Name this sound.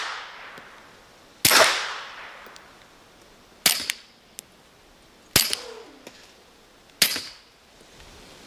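suppressed pistol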